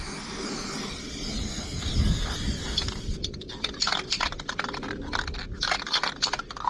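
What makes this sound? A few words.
spray can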